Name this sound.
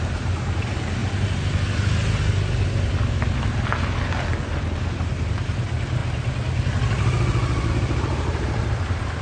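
motorcycle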